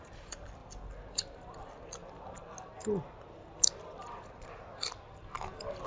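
Close-up chewing of roasted garlic and grilled pork: irregular sharp, wet mouth clicks and lip smacks, with a short falling hum about three seconds in.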